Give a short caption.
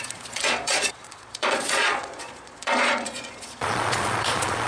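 Split logs knocking and clattering into the steel firebox of an offset smoker, with a fire poker knocking and scraping the burning wood in a quick series of sharp strikes.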